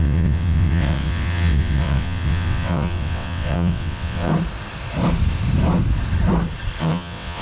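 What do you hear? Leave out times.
Steam locomotive getting under way.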